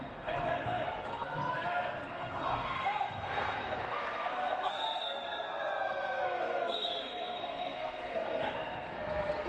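A handball bouncing and knocking on the wooden floor of an indoor sports court, mixed with players' shouts and calls that echo in the large hall. Near the middle come two steady high-pitched tones about a second each.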